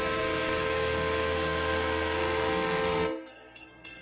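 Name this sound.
train horn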